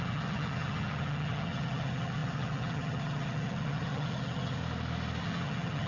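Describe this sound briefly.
Ferrari Cobram 65 RS compact tractor's diesel engine running steadily while it mows tall grass with a slasher.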